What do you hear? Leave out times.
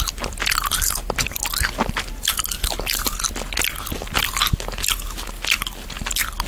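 Sour gummy candies being bitten and chewed close to a microphone.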